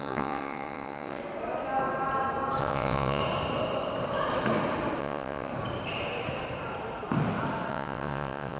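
Sounds of a floorball game in a large, echoing sports hall: sticks and a plastic ball knocking, players' feet on the wooden floor with short shoe squeaks, and players calling out. A louder knock comes about three-quarters of the way through.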